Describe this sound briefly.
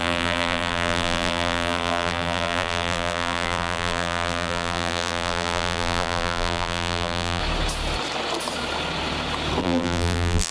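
Caterpillar C7 diesel of a Ford F750 water truck running in first gear while its PTO-driven pump sprays water from the spray heads.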